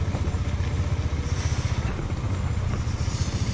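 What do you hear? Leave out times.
Motorcycle engine running at low road speed, a steady low rumble heard from the rider's seat.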